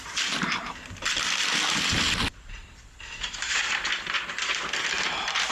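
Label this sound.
paper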